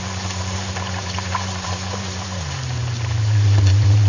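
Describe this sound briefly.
Boat motor running with a steady low hum.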